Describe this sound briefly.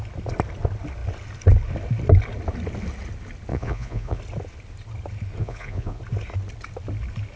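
Water sloshing and splashing against the hull of a sea kayak moving through choppy waves, with a low rumble of wind on the microphone.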